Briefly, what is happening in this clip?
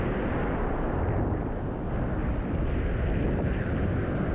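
Loud, steady roar of wind and surf on an open shoreline.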